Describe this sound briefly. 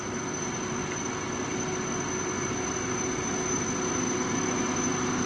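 Mitsubishi Fuso Fighter box truck's diesel engine running as it drives up a wet road, with a steady hiss of tyres on wet asphalt and drizzle. It grows gradually louder as the truck comes closer.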